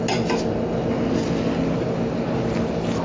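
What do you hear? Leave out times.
A wooden spoon stirring milk into flour in a plastic bowl, faint under a steady low hum.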